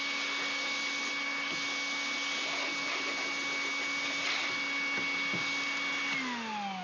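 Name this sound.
shop vacuum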